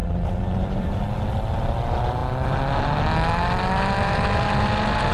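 A car's engine and exhaust accelerating hard, the note climbing steadily in pitch over several seconds over a heavy low rumble, with a brief break near the end.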